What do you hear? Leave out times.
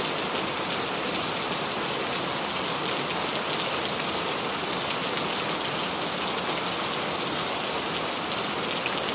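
Steady rain falling: a dense, even patter of drops with no thunder.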